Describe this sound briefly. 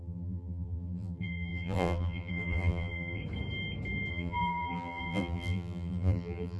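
Bombardier Class 387 Electrostar electric train braking into a station.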